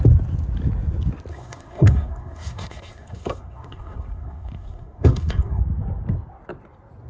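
Sharp knocks of butchering beef legs with a knife on a wooden cutting board, a few strikes a second or more apart. The two loudest come about one and a half and five seconds in, and the second is followed by a brief ring.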